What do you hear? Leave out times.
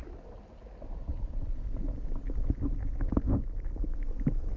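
Heavy wind rumbling against the microphone.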